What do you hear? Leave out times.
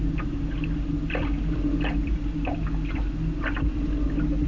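A boat motor running steadily.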